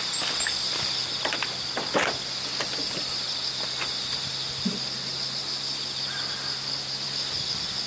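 Steady high-pitched chorus of insects trilling, with a few soft clicks early on and one sharper knock about one and a half seconds in.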